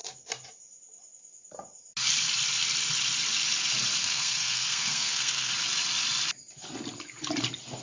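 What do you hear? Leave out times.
Scattered sharp clicks and snaps as moringa drumstick pods are cut into pieces.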